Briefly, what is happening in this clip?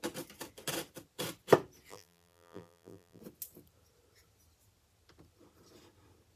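Handling sounds from a folding knife and a cardboard shipping box.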